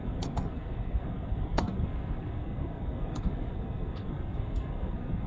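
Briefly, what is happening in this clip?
Computer mouse clicking: about eight or nine short, sharp clicks at irregular intervals, over a faint steady room hiss.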